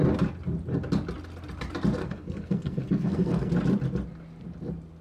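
Liquid-cooler radiator shaken upside down by hand: coolant and trapped air sloshing inside, with irregular knocks and rustles of handling, easing off in the last second. Under it runs the cooler's pump with a steady low hum; the shaking works air bubbles out of the part-filled loop.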